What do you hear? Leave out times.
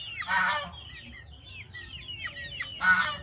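A flock of chickens clucking, with several louder squawks or calls scattered through, over steady high-pitched chirping.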